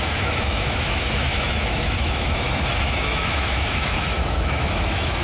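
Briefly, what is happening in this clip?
Freight train of covered hopper cars rolling steadily over a viaduct, a continuous rumble of wheels on rail, with the droning of its diesel locomotives working ahead of the train.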